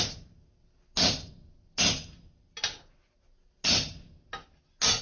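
Hand hammer striking a punch to drive it through red-hot steel on an anvil, punching a hole through one half of a pair of blacksmith tongs from the second side. Five heavy blows about a second apart, with two lighter taps between them, each ringing briefly.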